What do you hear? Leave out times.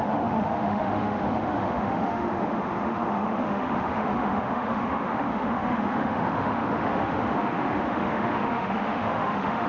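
A steady, even roar of engine noise with no sharp sounds in it.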